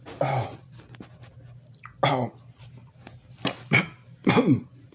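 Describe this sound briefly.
A man eating spicy ice cream from a cup: a run of small mouth smacks and clicks. A few short vocal sounds falling in pitch come through as the hot ice cream burns his mouth.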